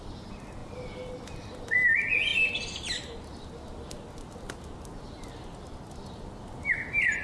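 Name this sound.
bird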